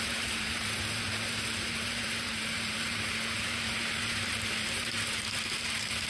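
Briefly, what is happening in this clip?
Model railway trains running on a layout.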